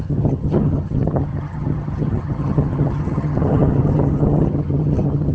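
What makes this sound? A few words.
wind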